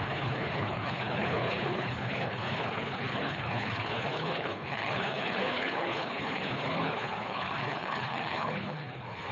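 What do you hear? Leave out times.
Several demolition derby cars' engines running hard together, a dense, loud mix of engine noise with revs rising and falling as the cars accelerate across the arena.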